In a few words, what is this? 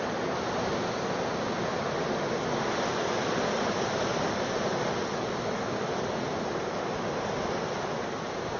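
ocean surf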